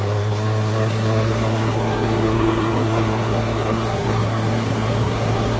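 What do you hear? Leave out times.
Side-by-side UTV engine running under way on a gravel track, with tyre and road noise.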